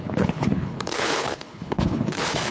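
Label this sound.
fireworks cake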